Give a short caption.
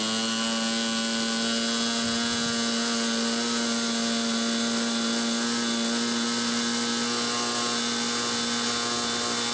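Model airplane's two-stroke glow engine on a SIG Kadet LT-40, being spun with an electric starter and running on a rich break-in setting.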